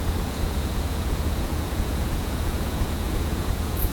Soundscapes > Nature
2025 09 09 14h50 Combe de poisot H2n Surround mode Q9
Subject : Recording the Combe De Poisot between Gergueil and Poisot. Facing south. Mic a little to the north from the road at the very bottom of the comb. Date YMD : 2025 September 09 14h50 Location : Gergueil 21410 Bourgogne-Franche-Comté Côte-d'Or France. GPS = 47.24703555810057, 4.828994422113224 Hardware : Zoom H2n set in 2 channel surround mode. Held up in a tree using a Smallrig magic arm. Weather : 80% cloudy. 18°c day. A bit of wind. Processing : Trimmed and normalised in Audacity. Removed some wind via a HPF at wind moments.